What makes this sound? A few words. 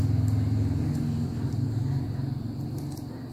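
vehicle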